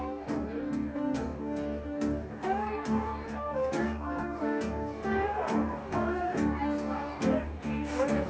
Three Muses, Frenchmen Street, New Orleans, Louisiana - Sound of NOLA
Just a taste.. Three Muses on Frenchmen, Luke Winslow King plays, chatterers chatter, sounds of traffic coming through the open door
Tascam DR100 MK2
LA, USA, 6 September 2012, 22:30